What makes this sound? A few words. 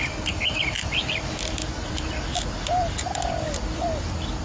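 birds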